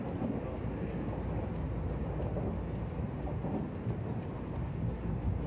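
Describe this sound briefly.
Steady running noise of a Tobu Tojo Line commuter train at speed, heard from inside the carriage: an even low rumble of wheels on rail.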